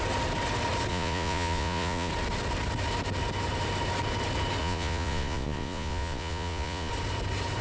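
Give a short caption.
Norfolk Southern diesel freight locomotives running alongside a moving vehicle that paces them: a steady low rumble and rushing noise, with a steady high tone running through it.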